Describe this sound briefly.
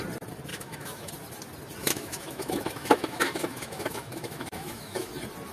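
Domestic pigeons cooing faintly.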